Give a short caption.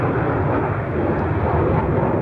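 Jet roar from a BAe Nimrod's four Rolls-Royce Spey turbofans as it flies past and climbs away, loud and steady, with a low hum underneath.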